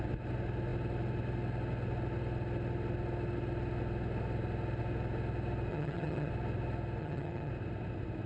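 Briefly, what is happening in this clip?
Suzuki Boulevard C90T's V-twin engine running steadily at highway cruising speed, with a constant rush of wind noise.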